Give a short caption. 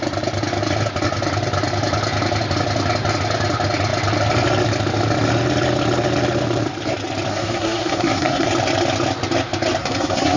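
Super stock pulling tractor's diesel engine running at a fairly steady pitch, loud and close.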